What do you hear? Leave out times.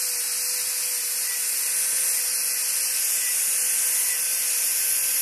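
Angle grinder carving wood: a steady high motor whine over a hissing grind.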